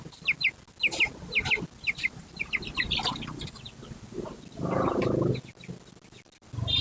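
Young chickens peeping in short, high chirps that fall in pitch, several a second, with a lower, longer call from a chicken a little past halfway through.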